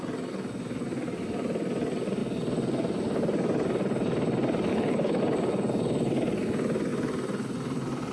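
Aircraft rotor noise: a dense, fast-pulsing whir that builds to its loudest about five seconds in and then eases off.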